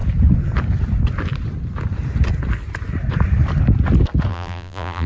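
A hiker's footsteps on a dirt trail, with scattered irregular clicks and taps, over a steady low rumble on the microphone.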